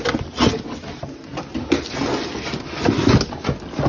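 Cardboard box and packaging being handled: rustling, with several sharp knocks and taps as parts are moved and lifted out.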